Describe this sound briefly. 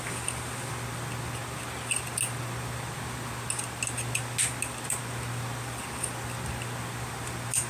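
Plastic Gundam model-kit parts being cut from the runner and fitted together: a scattering of short, sharp snips and clicks, about a dozen at irregular intervals.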